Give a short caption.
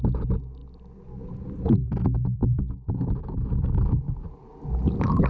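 Pool water heard through a GoPro held underwater: a muffled low rumble of water moving around the camera housing, with many scattered clicks and knocks.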